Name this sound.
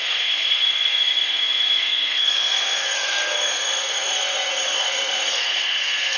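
table saw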